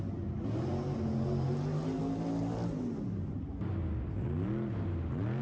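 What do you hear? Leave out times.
Monster truck engine revving hard over and over, its pitch climbing and falling in repeated arcs.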